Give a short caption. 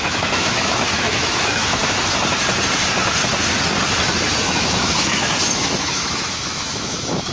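Pakistan Railways express passenger train passing at speed close by: a steady, loud rush of coach wheels clattering over the rails.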